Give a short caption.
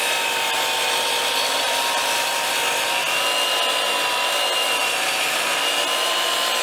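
DeWalt sliding compound miter saw running and slowly cutting through a 3x6 timber knee brace, with a steady motor whine under the noise of the blade in the wood.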